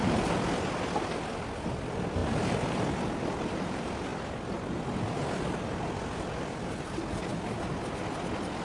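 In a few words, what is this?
sea waves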